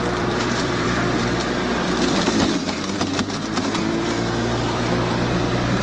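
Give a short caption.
Battery-powered walk-behind lawn mower running steadily as it is pushed through dry grass and weeds: a motor hum with the rush and crunch of cut grass.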